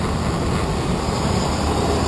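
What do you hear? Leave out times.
Steady city traffic noise and road rumble heard through a camera mounted on a bicycle's handlebars while riding in traffic.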